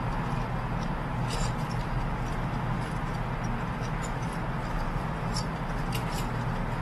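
A few faint clicks and taps of hard plastic model-kit parts being handled and snapped onto the figure, over a steady low hum.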